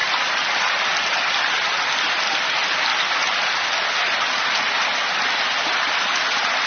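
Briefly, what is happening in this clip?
Steady rain: an even hiss of falling drops that neither builds nor fades, with no thunder or single loud drops standing out.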